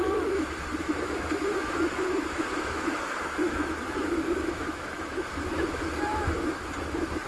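Rushing whitewater of a river rapid churning around an inflatable raft, a steady unbroken rush with a low rumble underneath.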